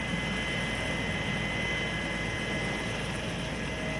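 Air ambulance helicopter running on the ground with its rotor turning: a steady, even engine whine over a constant rush of noise.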